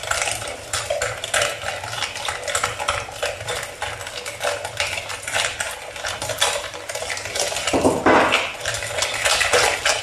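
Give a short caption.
Hand whisk beating egg, sugar and oil in a glass bowl.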